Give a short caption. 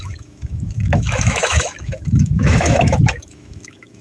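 Sea water lapping and splashing against the hull of a small outrigger boat in irregular bursts.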